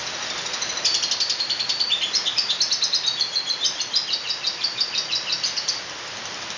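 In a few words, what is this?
lovebird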